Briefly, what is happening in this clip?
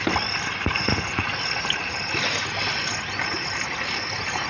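Water trickling from a plastic bottle into the filling hole of a water-filled submersible pump motor, topping the motor up with water before it is installed. A few sharp clicks of the bottle and fittings being handled, over a steady chirr of insects.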